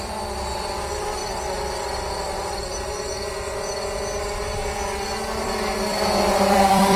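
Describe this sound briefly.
Holy Stone HS700D quadcopter's brushless motors and propellers buzzing in flight.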